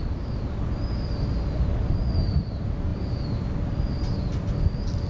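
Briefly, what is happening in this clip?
Outdoor urban ambience: a steady low rumble.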